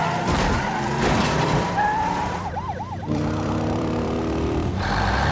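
Emergency-vehicle siren yelping, with quick up-and-down wails about two and a half seconds in, over continuous vehicle engine and traffic noise in a chase sound mix.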